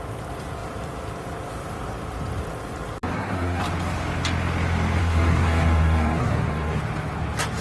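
Street background, with the low rumble of a motor vehicle's engine swelling and fading over a few seconds. A few sharp metallic clinks are heard, as of steel plates being handled.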